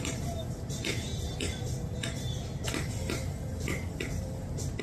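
A string of sharp, separate snaps or pops at uneven gaps of about half a second, over a steady low rumble.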